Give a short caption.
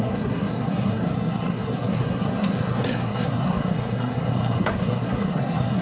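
A steady low engine hum, like a motor idling.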